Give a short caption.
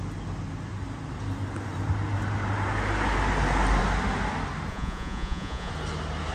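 Steady low engine hum.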